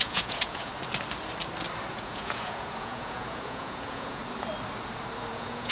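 Steady high-pitched insect chirring, like crickets, with a few short ticks in the first second and again near the end, fitting a dog's claws on concrete.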